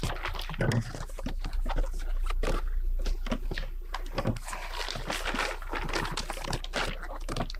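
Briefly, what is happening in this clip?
Stage handling noises: a large cloth sheet rustling as it is spread and gathered.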